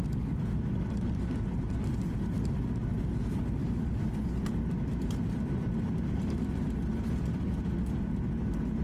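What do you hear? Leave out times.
Cabin noise inside a Boeing 737-800 rolling along the runway after landing and taxiing.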